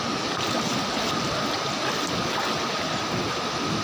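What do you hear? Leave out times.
Fast-flowing floodwater rushing and churning: a steady, even noise with a faint steady high tone under it.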